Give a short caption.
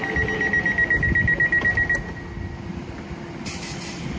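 Electric train's door-closing warning tone.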